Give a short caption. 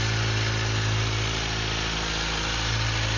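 Kawasaki Z1000SX inline-four engine idling steadily through an Akrapovic slip-on exhaust.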